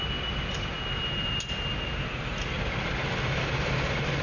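Diesel engine of a KAI CC 201 diesel-electric locomotive running as it moves slowly past at close range, with a thin steady high whine for the first two seconds. The engine hum grows a little louder in the second half.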